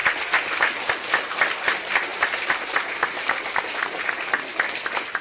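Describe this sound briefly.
A crowd of children and adults applauding, with sharp individual claps close by standing out from the dense clapping.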